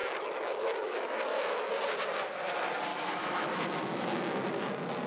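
Loud jet noise from a Grumman F-14 Tomcat's twin engines as it flies by in a tight, high-g turn: a steady rushing roar with a crackling edge.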